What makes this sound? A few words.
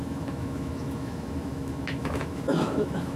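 cough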